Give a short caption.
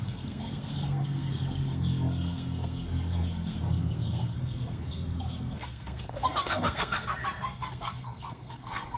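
Chickens clucking around a pig pen while pigs eat pellet feed at the trough.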